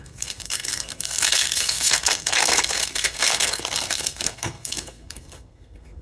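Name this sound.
card pack wrapper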